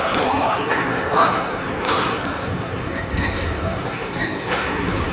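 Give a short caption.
Badminton rally: a few sharp racket hits on the shuttlecock.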